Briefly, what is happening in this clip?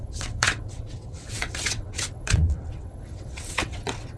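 Oracle cards being shuffled by hand.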